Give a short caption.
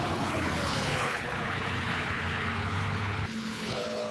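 A spun car slides through the grass and dirt run-off beside the Nürburgring Nordschleife with a loud, noisy rush.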